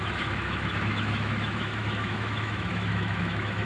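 Hydra pick-and-carry crane's diesel engine running steadily with a low, even hum while it holds a steel truss frame on its hook.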